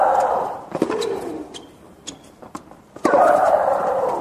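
Tennis rally: racket strikes on the ball, each followed by a player's loud, long shriek that falls in pitch. Loud shrieks come at the start and again about three seconds in, with a weaker cry about a second in.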